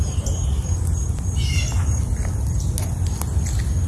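Outdoor park ambience: a steady low rumble on the phone microphone, a faint steady high thin tone like an insect, and one brief high animal call about one and a half seconds in.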